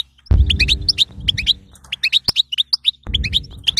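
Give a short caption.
European goldfinch singing: fast, twittering phrases of high chirps and trills, one after another with brief pauses between them.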